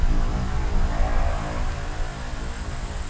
Lithuania, Sudeikiai, in the tube
small microphones placed in the two metallic tubes